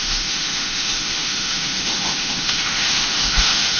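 Sausage sizzling in a skillet on a gas stove: a steady frying hiss.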